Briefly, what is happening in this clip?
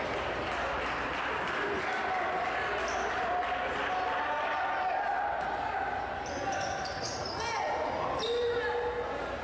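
Basketball game noise in a school gym: a ball bouncing on the hardwood under continuous overlapping chatter from spectators, echoing in the large hall.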